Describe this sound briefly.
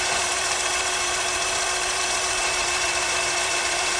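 Cassette deck running a tape: a quiet, steady tape hiss with a faint even motor whir, unchanging throughout.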